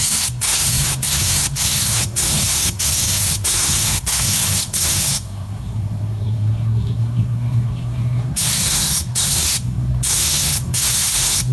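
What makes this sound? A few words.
spray gun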